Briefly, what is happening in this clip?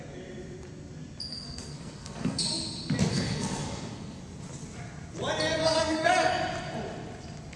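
Players shouting and calling out during a game in a large gymnasium hall, with repeated knocks of a big ball being batted by hand and bouncing on the wooden floor.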